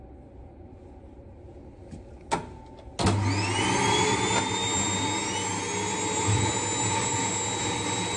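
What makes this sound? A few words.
vacuum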